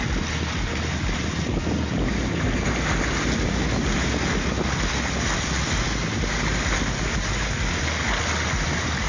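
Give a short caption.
Steady rush of wind on the microphone and choppy sea water beside a boat, over a constant low rumble.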